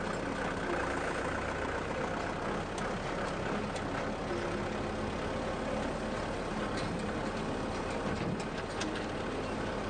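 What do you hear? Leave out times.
A motor vehicle's engine running steadily, its pitch shifting a little up and down from time to time.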